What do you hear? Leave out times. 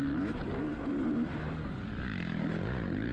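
Off-road dirt bike engine heard from on the bike, revving up and down as the rider works the throttle and gears through trail riding, its pitch rising and falling continuously, with occasional clatter from the trail.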